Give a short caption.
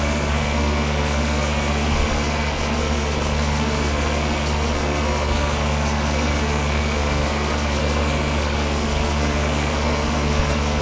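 20-year-old Lennox HS Series central air conditioner's outdoor unit running at full cooling load on its original compressor and fan motor. The compressor hums steadily under the rush of the condenser fan, with a thin high whine held throughout.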